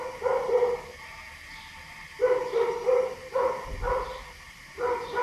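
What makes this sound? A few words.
dog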